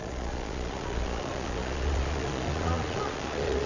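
Heavy rain pouring, a steady hiss, with a low rumble swelling in the middle.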